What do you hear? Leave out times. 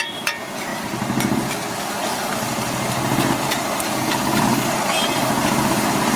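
Frying on a large flat iron tawa: a metal spatula scraping and tapping the griddle while the food sizzles.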